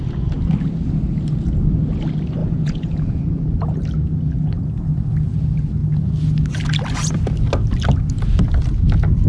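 A hooked redfish thrashing and splashing at the surface beside a kayak, with a cluster of sharp splashes about six and a half to eight seconds in, over a steady low rumble.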